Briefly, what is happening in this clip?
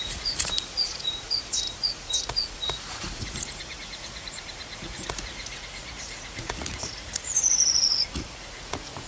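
Outdoor birdsong: a small bird repeats a high two-note phrase in three bouts, with a couple of short falling whistles and scattered sharp clicks or taps over a low background hiss.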